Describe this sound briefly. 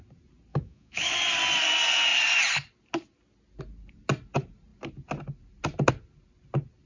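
Cordless electric screwdriver driving screws into the underside of a Roomba 675 robot vacuum.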